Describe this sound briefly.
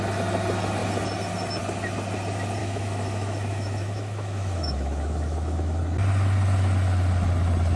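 Komatsu D51P crawler bulldozer's diesel engine running steadily under load as it pushes earth.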